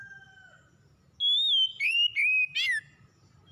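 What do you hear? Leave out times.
Oriental magpie-robin singing.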